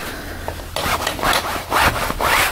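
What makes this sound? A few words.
curtain fabric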